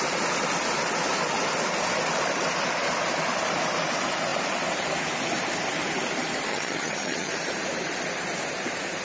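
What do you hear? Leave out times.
Small stream rushing and splashing over rocks and a low stone cascade.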